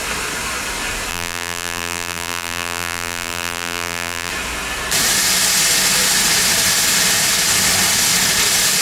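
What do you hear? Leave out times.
Steam locomotive hissing steadily as steam escapes from a Great Western tank engine.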